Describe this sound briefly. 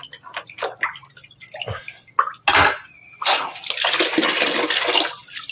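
Hands washing peeled cassava roots in a plastic basin of water.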